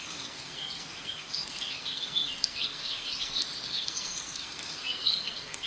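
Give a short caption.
Songbirds singing: overlapping short trills and chirps from several birds throughout.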